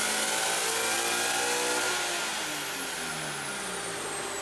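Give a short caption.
Supercharged Subaru BRZ flat-four engine finishing a full-throttle dyno pull, its pitch rising to a peak.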